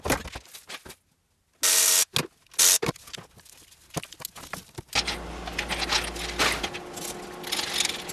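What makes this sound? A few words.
hand tools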